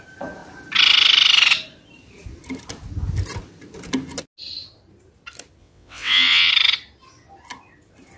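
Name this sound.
babbler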